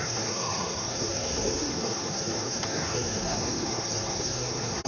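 A steady high insect chorus, a continuous buzz, with faint voices murmuring underneath.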